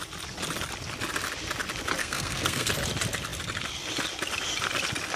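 Mountain bike rolling over a loose gravel dirt track: a dense, even rattle and crunch of tyres on stones and the bike jolting over them.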